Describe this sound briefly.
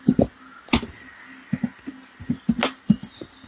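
Typing on a computer keyboard: a dozen or so uneven keystroke clicks with short pauses.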